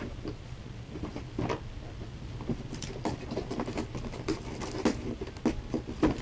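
Toy packaging handled inside a cardboard doll box: irregular crackling and clicking of plastic and cardboard as the ties holding the doll are worked loose, with a few sharper clacks in the second half. A low steady hum runs underneath.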